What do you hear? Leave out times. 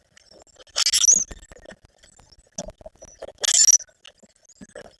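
Wild birds at a seed feeder: four short, harsh, high calls.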